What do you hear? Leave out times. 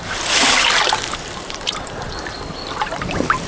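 Water splashing and trickling.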